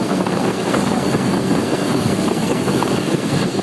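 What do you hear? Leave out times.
Motorboat engine running steadily as the boat travels upriver, with wind buffeting the microphone.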